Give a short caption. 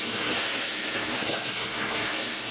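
Bottling line machinery running: a steady hiss of motors, conveyors and air.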